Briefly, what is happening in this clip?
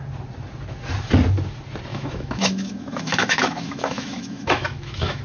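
Cardboard packaging being handled.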